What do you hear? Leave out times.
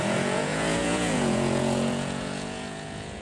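Mercedes-Benz sedan's engine and exhaust revving hard as it launches.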